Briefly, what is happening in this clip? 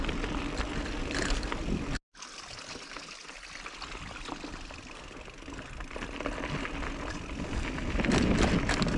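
Wind buffeting the camera microphone and tyres rolling over a dry dirt track on a moving mountain bike, with a steady hum underneath.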